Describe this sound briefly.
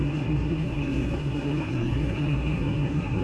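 Kitten mewing.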